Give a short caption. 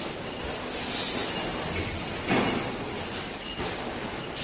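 Sheet-metal shop noise around an EKO full-electric servo press brake bending steel plate.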